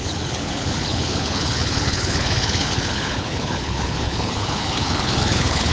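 Street traffic noise in which auto-rickshaw engines are running with a small-engine putter, getting a little louder about five and a half seconds in.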